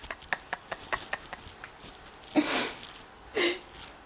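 A woman laughing: a quick run of short, breathy laugh pulses, then louder, breathier bursts of laughter about two and a half seconds in, again a second later and once near the end.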